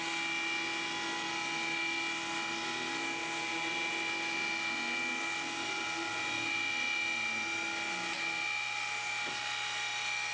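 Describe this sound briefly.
Sieg mini mill converted to CNC, milling an aluminium plate with a small end mill. The spindle motor runs with a steady whine, while the axis stepper motors hum in tones that rise and fall as the table speeds up and slows down.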